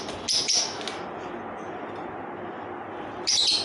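Caged lovebirds chirping: a few short, high calls near the start, then a quick burst of calls near the end, over steady background noise.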